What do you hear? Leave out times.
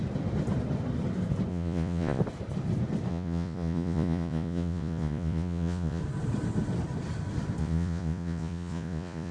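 Z 5300 electric multiple unit ('petit gris') running past at close range: a steady rumble of wheels on rail with occasional clacks over the rail joints.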